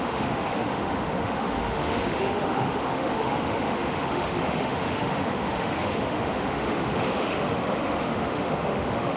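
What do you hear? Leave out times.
Ganges river water rushing and churning: a steady, unbroken wash of flowing water.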